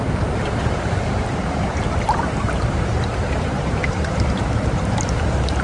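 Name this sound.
waterfall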